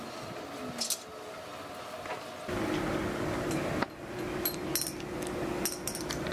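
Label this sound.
handling clicks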